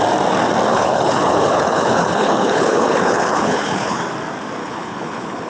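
A pack of racing go-karts with 5 hp Briggs & Stratton Raptor single-cylinder engines running at full throttle as they pass close by, loud at first and fading about four seconds in as they pull away.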